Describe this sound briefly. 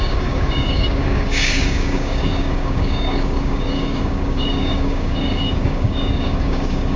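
Lowbed truck reversing: its reversing alarm beeps steadily over the diesel engine running.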